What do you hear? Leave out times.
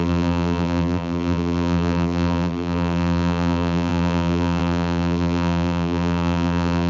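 Small open-cockpit ultralight aircraft engine droning steadily in low, slow flight, with wind rushing over the microphone.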